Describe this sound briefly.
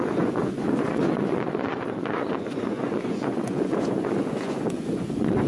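Wind buffeting the camera microphone: a steady rushing noise that swells and eases.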